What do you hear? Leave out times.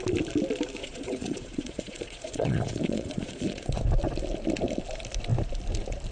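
Underwater water noise picked up through an action camera's waterproof housing as a freediver swims over a reef: muffled, irregular sloshing and bubbling.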